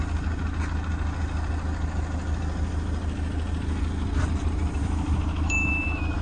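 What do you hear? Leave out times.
A motor vehicle's engine running with a steady low rumble.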